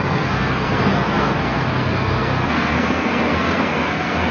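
Engines of heavy construction machinery running steadily, with a low engine hum under a wide noisy wash. The sound starts abruptly just after the beginning, and the engine note changes about two and a half seconds in.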